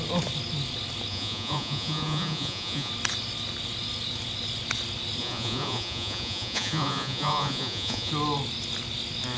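Crickets chirring in a steady high trill, with a person talking faintly in short stretches, once about one and a half seconds in and again in the second half.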